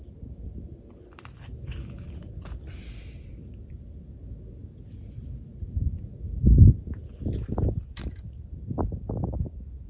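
Low rumbling noise close to the microphone, with scattered small clicks and rustles and a heavy low thump about six and a half seconds in: handling and movement noise at the camera.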